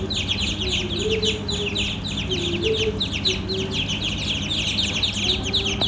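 A group of ducklings peeping without pause, many quick, high, downward-sliding peeps overlapping one another.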